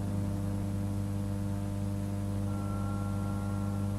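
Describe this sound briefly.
Steady electrical mains hum with hiss on an old film soundtrack.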